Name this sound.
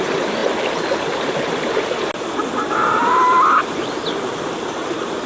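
river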